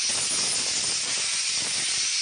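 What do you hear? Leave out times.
Handheld angle grinder with an abrasive disc grinding a stone door frame, smoothing an Araldite-glued repair joint flush.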